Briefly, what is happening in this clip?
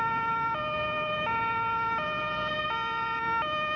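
German two-tone emergency vehicle sirens (Martinshorn) of an emergency doctor's car and an ambulance, switching between a high and a low note in a steady rhythm.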